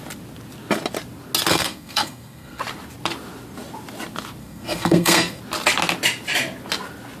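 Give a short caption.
Scattered clinks and knocks of metal pieces being handled and set down on a workbench, a steel plate and a heavy metal block.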